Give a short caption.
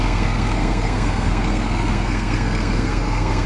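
Sonalika Tiger DI 55 tractor's four-litre diesel engine running steadily under load while driving a straw reaper, with the reaper machinery adding a dense rushing noise. The engine holds its speed without bogging down.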